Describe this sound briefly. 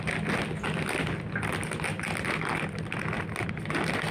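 Clear plastic packaging crinkling and rustling as it is handled and cut open with scissors, with scattered sharp snips and taps.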